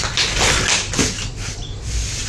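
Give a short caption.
A child's bicycle clattering onto a concrete lane as it falls over.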